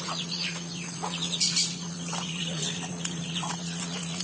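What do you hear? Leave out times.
Chickens clucking faintly and on and off, over a steady low hum.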